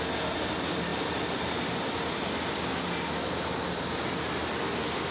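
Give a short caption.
São Paulo Metro Line 1 trains in an underground station.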